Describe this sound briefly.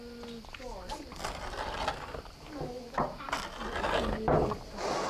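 Pizza wheel cutter rolling through a freshly baked pizza's crunchy crust on a wooden board: several short cutting strokes with sharp clicks.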